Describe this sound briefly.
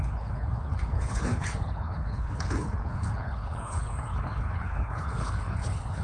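Outdoor garden ambience.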